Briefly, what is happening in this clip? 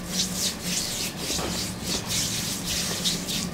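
Oiled hands rubbing and kneading the skin of a lower leg during a massage: a continuous run of many quick, soft swishing strokes.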